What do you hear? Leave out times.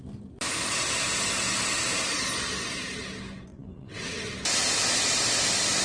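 Black+Decker electric drill pre-drilling pilot holes into a plywood cabinet panel.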